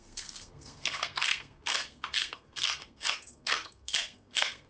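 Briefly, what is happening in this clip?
Chopsticks and utensils clicking and clinking against a stainless steel mixing bowl while ingredients are added and mixed.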